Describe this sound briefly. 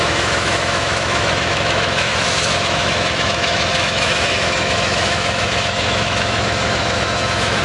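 Freight train passing at close range.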